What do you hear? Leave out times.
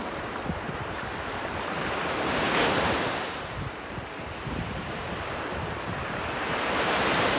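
Small waves breaking and washing up a sandy, shell-strewn shore, with wind buffeting the microphone.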